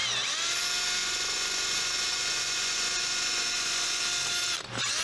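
Cordless drill boring a twist bit through a plastic chrome-plated headlight reflector. The motor whine rises as it spins up, holds steady for about five seconds, stops briefly, then spins up again near the end.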